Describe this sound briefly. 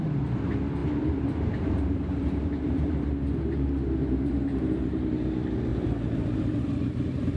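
A Ferrari's engine idling and running at low revs with a steady, even note as the car creeps along at walking pace.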